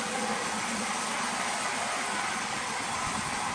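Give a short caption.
Large horizontal band sawmill running steadily, its band blade cutting lengthwise through a huge log, with a faint steady tone through the noise.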